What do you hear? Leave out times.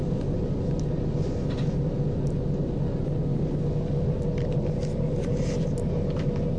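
Class 455 third-rail electric train heard from inside the carriage as it creeps along the platform: a steady low rumble of wheels and running gear under a constant electrical hum.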